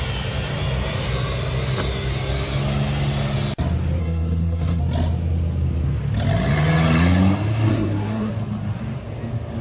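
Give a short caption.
Off-road 4x4 engine running hard under throttle.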